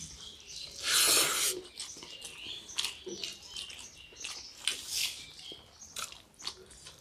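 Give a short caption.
Two people eating rice and fish head curry by hand: chewing, soft crunches and fingers mixing food on steel plates.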